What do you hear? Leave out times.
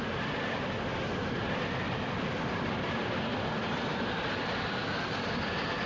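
A swollen river in flood rushing past: a steady roar of fast, turbulent water, with a faint wavering tone over it.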